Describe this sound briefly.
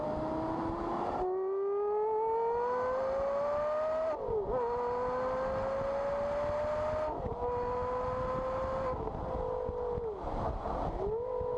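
Porsche Carrera GT's 5.7-litre naturally aspirated V10 heard at its exhaust, accelerating through the gears.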